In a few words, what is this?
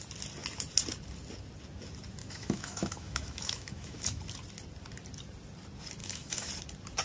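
chewing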